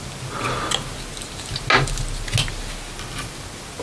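Three faint, sharp clicks from fly-tying tools, hackle pliers and a bobbin holder, being handled while a hackle feather is wound on; the loudest comes about two seconds in.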